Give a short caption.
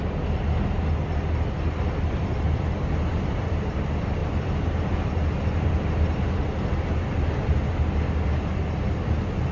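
Mercedes Actros HGV cruising at motorway speed, heard from inside the cab: a steady low engine drone under tyre and road rumble.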